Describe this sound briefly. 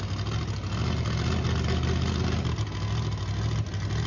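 Kraken monster truck's engine running hard and revving, its low drone rising and falling as the truck drives around the dirt arena.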